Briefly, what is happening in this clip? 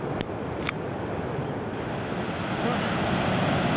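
Ocean surf breaking on a sandy beach.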